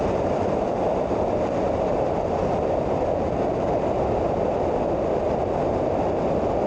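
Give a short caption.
Onboard recording of a TwinStar II electric RC plane in flight: its twin electric motors and propellers hum steadily under a rush of wind over the airframe.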